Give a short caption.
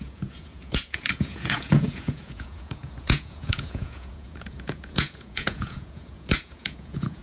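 Piezo igniter of a small butane micro torch clicked over and over, a dozen or so sharp snaps at irregular intervals. It is being fired to test the spark across the igniter wire's freshly reset gap at the nozzle, which still looks weak and may miss now and then.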